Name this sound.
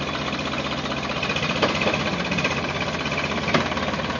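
tractor engine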